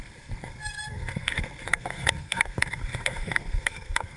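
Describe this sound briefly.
Mountain bike clattering and rattling as it rides over a rough, muddy trail.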